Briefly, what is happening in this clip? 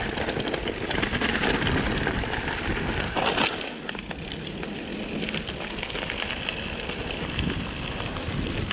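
Mountain bike descending a dirt track: tyres rolling on dirt and loose gravel with a steady noise, and short rattles and knocks from the bike over bumps.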